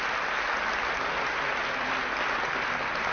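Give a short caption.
Large audience giving a standing ovation: dense, steady clapping that holds at an even level throughout.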